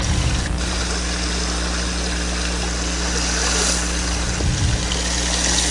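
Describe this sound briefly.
Small stream of water running over stones, a steady trickling rush, with a few soft bumps.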